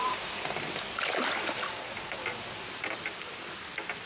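A bream dropped back into the water with a splash about a second in, followed by a few faint clicks.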